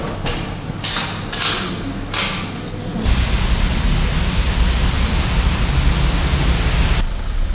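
A few short rustles and clicks of handling at a shop counter. About two and a half seconds in, this gives way to a steady outdoor hiss with a heavy low rumble, typical of wind on the microphone, which cuts off abruptly about six and a half seconds in.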